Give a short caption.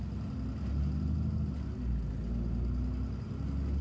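Dennis Trident double-decker bus's diesel engine and driveline heard from inside the passenger saloon as the bus drives along.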